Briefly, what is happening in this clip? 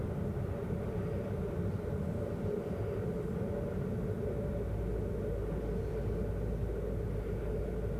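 Cozy MKIV canard's rear-mounted pusher engine and the airflow, heard from inside the cockpit on final approach and into the landing flare: a steady drone with a low hum.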